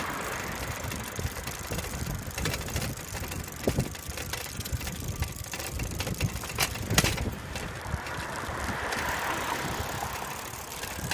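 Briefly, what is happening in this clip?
Bicycle rolling over asphalt and paving stones, its frame and handlebar rattling and clicking over the bumps against a steady rush of road noise.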